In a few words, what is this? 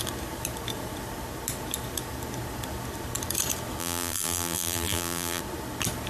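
lock pick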